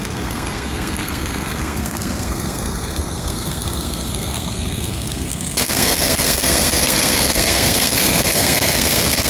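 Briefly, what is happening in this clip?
Thick steak sizzling in a pan on a camping gas stove.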